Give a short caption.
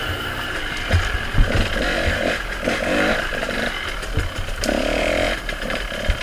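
Off-road motorcycle engine revving up and down as the bike is ridden over rough trail, with frequent knocks and rattles from the bike bouncing over rocks and roots.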